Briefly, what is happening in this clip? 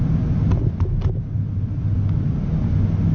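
A steady low mechanical hum, with a few light clicks of small metal pump parts being handled.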